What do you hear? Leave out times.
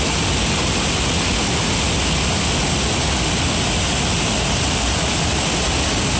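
A river in flood: muddy brown floodwater rushing over rapids, a loud, steady, unbroken roar of water.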